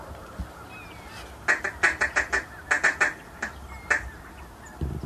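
A quick run of about nine short duck quacks starting about one and a half seconds in, followed by two single quacks. A low rumble comes near the end.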